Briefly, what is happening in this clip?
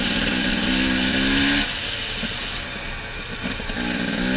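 Dirt bike engine under way on a trail, revving up and easing off in repeated surges as the pitch climbs and falls. A steady hiss of wind and trail noise runs underneath.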